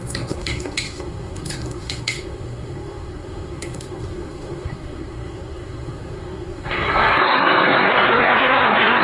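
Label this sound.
fork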